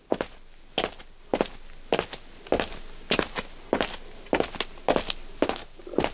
footsteps shoes walk road asphalt hard
recorded with Sony PCM-D50, Tascam DAP1 DAT with AT835 stereo mic, or Zoom H2
asphalt, walk, hard, road, shoes, footsteps